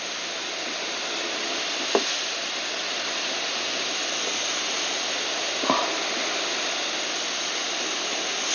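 Double-action airbrush spraying black paint: a steady hiss of air and paint, with a couple of faint ticks. The hiss stops about eight and a half seconds in, followed by a few sharp clicks.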